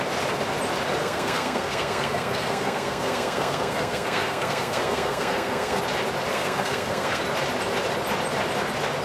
Coal supply on a conveyor belt. Please write in the comments where you used this sound. Thanks!